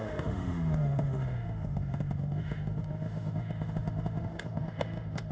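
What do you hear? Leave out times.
Arctic Cat mountain snowmobile engine revved hard in quick up-and-down bursts in deep powder.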